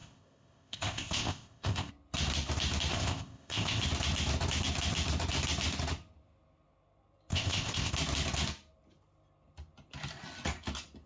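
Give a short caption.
Olivetti Lettera 32 manual typewriter being typed on: keys striking in runs of clacks, broken by short pauses.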